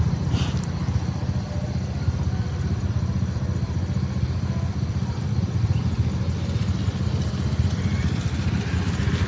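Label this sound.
engine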